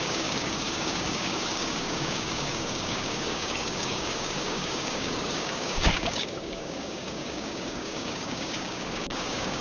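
Steady rain, with a single heavy thud about five and a half seconds in as a person falls onto muddy ground. The rain sounds lower for a few seconds after the thud.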